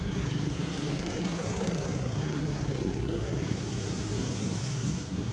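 An engine running steadily at idle, a low, even hum with a fast, regular pulse.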